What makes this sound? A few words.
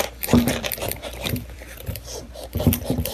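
utility knife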